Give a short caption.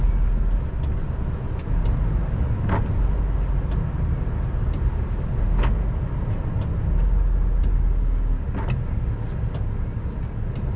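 Heavy vehicle's engine and tyre noise heard from inside the cab while driving on a wet road: a steady low drone.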